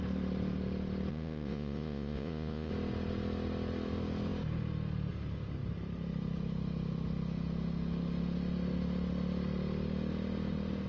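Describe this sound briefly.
KTM Duke 390's single-cylinder engine through an Akrapovic racing-line exhaust, ridden at a steady pace.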